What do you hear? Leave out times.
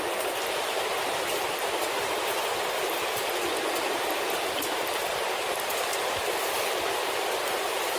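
Campfire of glowing coals crackling, a steady hiss with scattered small pops.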